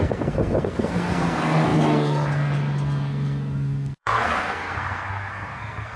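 Old Japanese car with a loud aftermarket muffler accelerating past: uneven exhaust pulses, then a strong engine note that drops in pitch as it goes by. After an abrupt cut, a quieter engine is heard from further off under wind noise.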